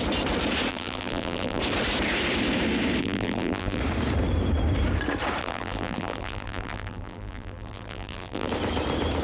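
Heavy water-cooled machine gun firing rapid sustained bursts amid rifle shots and explosions. About eight and a half seconds in it cuts suddenly to the steady low rumble of a tank's engine and tracks, with a thin high whine over it.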